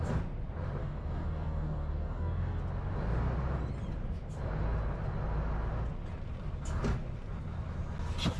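Scania 530 V8 diesel truck engine idling, heard from inside the cab: a steady low rumble that swells a little in the middle, with a few short clicks near the end.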